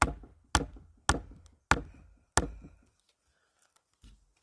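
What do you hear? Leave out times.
A wooden peg being driven into a pole joint with a log-section mallet.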